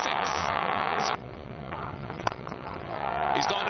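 Cricket stadium crowd cheering loudly; the cheer cuts off abruptly about a third of the way in, leaving a quieter crowd murmur. A single sharp crack of bat on ball comes just past the middle, and the cheering swells again near the end.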